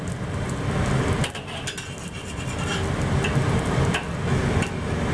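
Metal spatula scraping and clinking against a wok while a zucchini pancake fries in oil, with a few sharp clicks over a steady low rumble.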